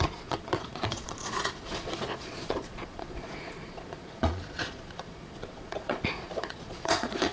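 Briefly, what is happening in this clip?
Scissors snipping at packaging, with sharp clicks among a faint rustle of cardboard and plastic.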